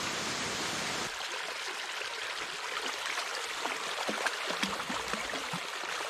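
Steady rush of a forest creek and waterfall. About a second in it changes to a closer, thinner creek sound without the deep rumble, with small splashes and gurgles as a dog wades in the shallow water.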